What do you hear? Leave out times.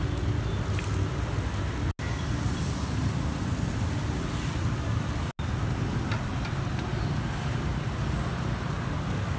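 Steady street traffic noise, mostly low and even, broken by three brief dropouts to silence.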